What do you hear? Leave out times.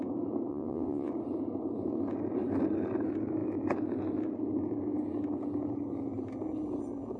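Steady road and engine noise of a car driving, heard from inside the cabin.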